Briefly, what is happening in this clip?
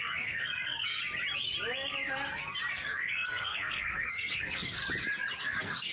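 Many caged white-rumped shamas (murai batu) singing at once in contest, a dense mass of overlapping fast whistles, trills and chatter.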